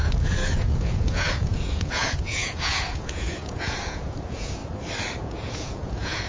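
A woman's quick, ragged panting and gasping, about two breaths a second, over a low rumble that is strongest in the first second or two and then fades.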